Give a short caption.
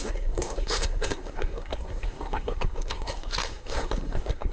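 Biting into and chewing sesame-coated chicken wings, with scattered sharp bites throughout and the wings being pulled apart by hand.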